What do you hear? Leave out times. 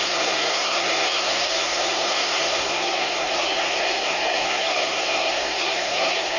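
iTeraCare handheld terahertz wand switching on and running with a steady, hair-dryer-like whoosh and a steady hum underneath.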